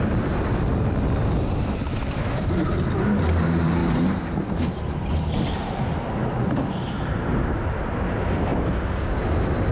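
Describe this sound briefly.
Go-kart being driven hard around an indoor track, heard from the driver's seat: a loud, steady rumble of the kart and rushing air on the onboard microphone, with a few brief high-pitched squeals now and then.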